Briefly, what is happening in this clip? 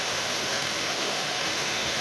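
Hydraulic drill jumbo drilling into the rock face of a tunnel: a loud, steady machine noise with a strong hiss that does not change.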